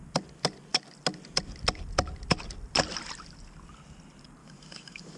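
Hatchet chopping into thin lake ice beside a kayak: about nine quick, sharp strikes, roughly three a second, then a longer, noisier crunch about two and a half seconds in.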